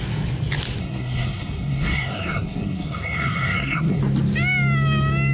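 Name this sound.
cat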